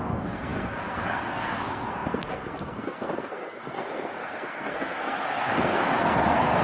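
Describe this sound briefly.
Traffic passing one vehicle after another on a fast main road, lorries and cars swelling up and fading away.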